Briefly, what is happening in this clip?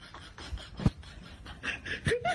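A person snickering and laughing in short breathy bursts.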